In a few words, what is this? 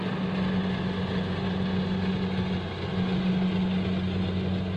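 combine harvester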